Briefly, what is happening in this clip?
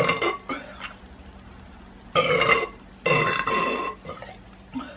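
A woman burping loudly again and again from soda gas.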